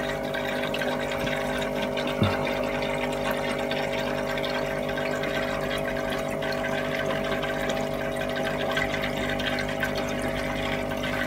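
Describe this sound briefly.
Aquarium filter running: water trickling and splashing steadily over a constant motor hum.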